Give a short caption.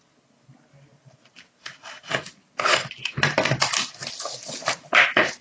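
Packaging of a 2016-17 Upper Deck Ultimate hockey card box being torn open by hand.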